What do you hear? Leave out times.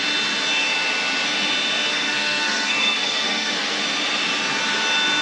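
Small handheld vacuum cleaner running steadily, a continuous whining hum with several steady tones, as it is passed over a resin table top to suck up white resin chips from drilled-out holes.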